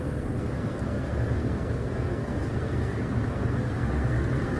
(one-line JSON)
{"title": "Mimet, France - Le vent", "date": "2017-05-07 09:29:00", "description": "Le vent à travers un pylone THT\nWind through a THT pylon", "latitude": "43.40", "longitude": "5.49", "altitude": "495", "timezone": "Europe/Paris"}